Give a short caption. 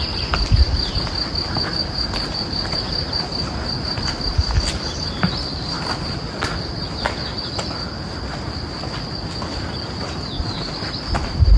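Insects chirring steadily in a high, finely pulsing trill from summer grass.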